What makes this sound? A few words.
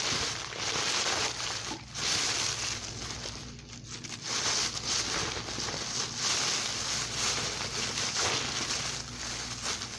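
plastic bag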